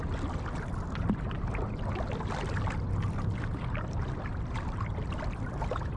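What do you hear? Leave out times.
Water splashing and trickling around a paddleboard on a river, many small irregular splashes over a steady low rumble.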